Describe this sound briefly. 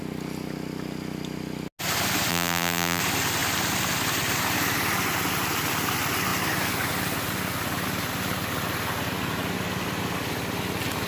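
Small gas engine of a 2-inch gold suction dredge running steadily, with water rushing over the dredge's sluice box.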